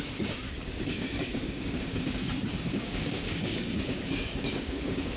Dobšinského, Bratislava, Slovakia - Trains at Bratislava Main Station
Night express train entering Bratislava Main Station.